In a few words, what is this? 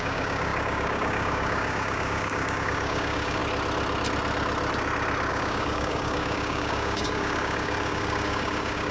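tractor engine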